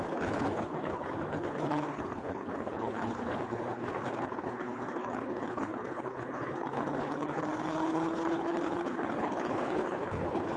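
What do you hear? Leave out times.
Modified McCulloch MC-49 two-stroke kart engine running hard at racing speed. Its pitch rises and falls several times as it accelerates and backs off through the laps.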